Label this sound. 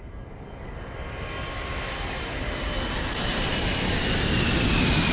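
jet aircraft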